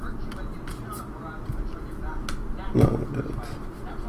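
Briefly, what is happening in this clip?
Indistinct voices murmuring in the background, with light clicks and rustles from a stack of trading cards handled in the hand.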